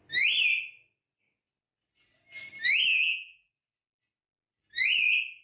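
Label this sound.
lory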